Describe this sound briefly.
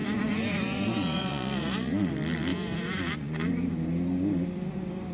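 Several motocross bike engines revving up and down as they ride the dirt track.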